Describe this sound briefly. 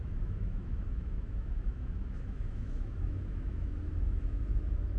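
City street traffic.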